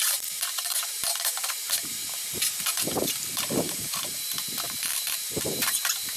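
Irregular clicks and clanks of steel parts being handled and set in place on a steel welding table, with a louder knock near the end.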